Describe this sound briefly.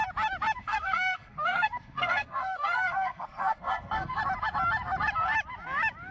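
A huge flock of geese calling overhead: a dense, unbroken chorus of many overlapping high honks and yelps.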